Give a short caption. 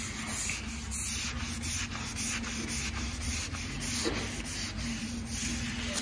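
Cloth-wrapped pad rubbing finish onto a planed tochi (Japanese horse chestnut) wood pillar: a soft, repeated wiping and brushing of cloth on wood.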